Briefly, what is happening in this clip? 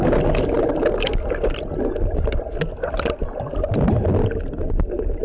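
Loud, muffled sloshing and gurgling of water, with many small knocks and clicks throughout.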